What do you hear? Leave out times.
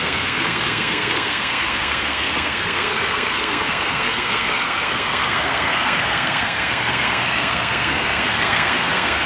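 Steady rushing hiss of heavy rain, with the swish of cars and motorbikes driving through standing water on a flooded road.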